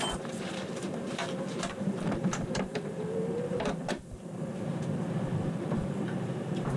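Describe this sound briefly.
Docklands Light Railway train heard from inside the front of the car as it runs.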